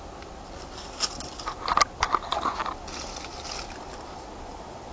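Fishing rod and baitcasting reel being worked while fighting a hooked fish: a cluster of sharp clicks and knocks between about one and three seconds in, over a steady low rumble.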